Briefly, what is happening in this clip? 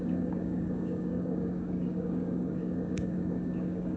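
A steady low hum with several held tones.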